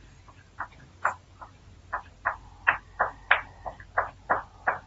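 Chalk writing on a blackboard: a quick run of faint, short taps and scrapes as the letters are stroked on, about two to three a second.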